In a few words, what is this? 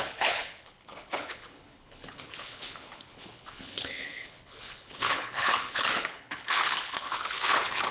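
paper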